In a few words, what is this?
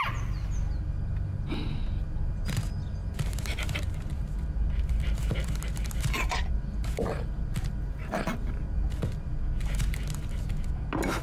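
dog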